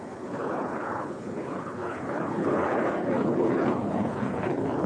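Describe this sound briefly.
Sukhoi Su-27's twin AL-31F turbofan jet engines running as the fighter recovers from a tail slide, still running without stalling.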